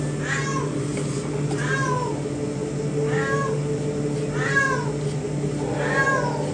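Domestic cat meowing repeatedly: five short calls, each rising then falling in pitch, about one every second and a half.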